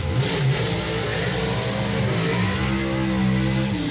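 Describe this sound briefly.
Drag-racing engine revving hard, its pitch gliding and stepping up and down.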